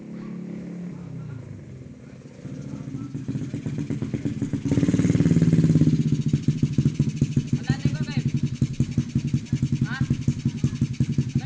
Bunyi no.5 motor lewat
motorcycle, motor, motorbike, engine